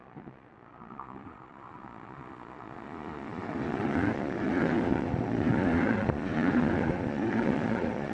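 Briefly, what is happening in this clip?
An ICE 3 high-speed electric train approaching and passing at speed.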